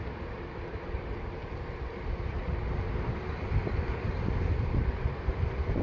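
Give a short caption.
Wind buffeting the microphone of a moving bicycle, a fluttering low rumble mixed with the rolling noise of tyres on asphalt. Under it runs a faint steady hum.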